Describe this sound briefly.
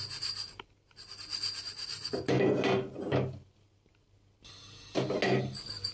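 Roasted black chickpeas rattling and sliding in a small black kadhai as it is shaken over a gas burner, in three bouts, each with a sharp knock of the pan. The chickpeas are being warmed through in the dry pan.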